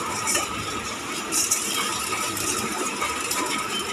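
Rice being tipped by hand from a steel bowl into a steel kadai: faint rustling and scraping of grains and metal, with scattered small clicks.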